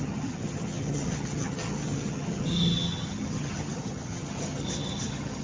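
Felt-tip marker scratching in quick, short back-and-forth strokes on paper, colouring in a shape. A brief faint high chirp sounds about two and a half seconds in, and again near the end.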